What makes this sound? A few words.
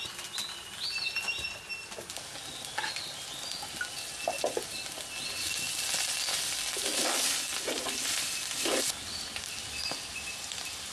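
frying food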